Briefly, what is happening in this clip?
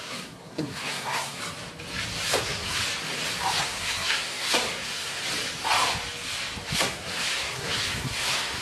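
Hand trowels scraping and rubbing wet cement-sand render against a brick wall as it is spread and smoothed.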